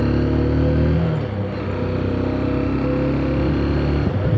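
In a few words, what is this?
motorcycle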